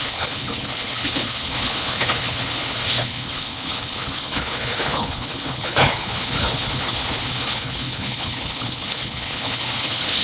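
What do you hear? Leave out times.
Top blade (flat iron) beef steak and garlic sizzling steadily in a frying pan.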